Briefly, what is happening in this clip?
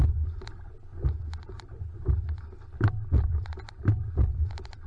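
Outrigger canoe (va'a) being paddled at a steady pace with a Braca-Sport paddle.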